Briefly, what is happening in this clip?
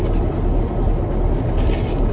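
Steady low rumble in a parked car's cabin, such as an idling engine or climate fan.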